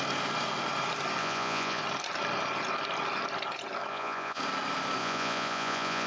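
Electric hand mixer running steadily, its wire beaters whisking a thin liquid batter against a glass bowl, with a steady whine from the motor. The sound dips for an instant about four and a half seconds in and cuts off at the very end.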